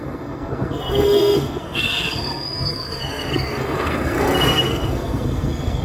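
Vehicle driving over a rough dirt road: a steady low rumble with several short, high-pitched squeals on top.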